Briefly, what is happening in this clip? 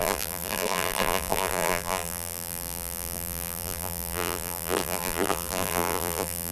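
A metal spoon scraping and scooping packed freezer frost in short, irregular crunchy bursts.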